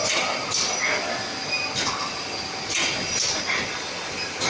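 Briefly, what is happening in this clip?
Automated tea bag packing machinery running.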